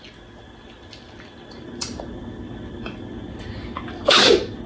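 A single short sneeze, a bit over four seconds in, with faint small ticks and clicks before it.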